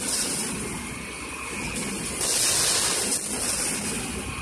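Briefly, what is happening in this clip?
McNeilus front-loader garbage truck running its lift hydraulics while a container is held overhead to empty.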